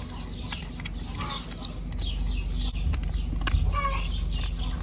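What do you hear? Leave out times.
Hens clucking repeatedly in short calls.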